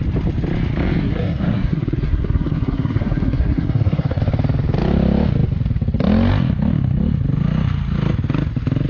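Dirt bike engines running, a close one idling, then revved twice in quick succession around the middle.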